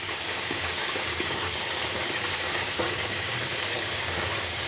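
A large stainless-steel pot of duck broth at a rolling boil, bubbling steadily. There is a light splash about three seconds in as duck giblets are tipped in from a plastic basket.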